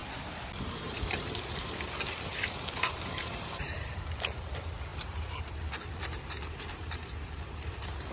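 Chicken cooking in a kadhai over a wood fire: a steady sizzling hiss with scattered sharp crackles that come more often from about halfway through.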